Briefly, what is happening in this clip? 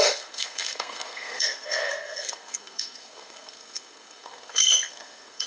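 Ferro rod struck with a metal striker: a few short, sharp rasping scrapes.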